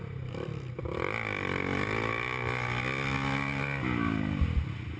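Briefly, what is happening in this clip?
Honda XR 250 Tornado's single-cylinder four-stroke engine under hard riding, its pitch rising and falling over and over as the throttle opens and closes through the gears.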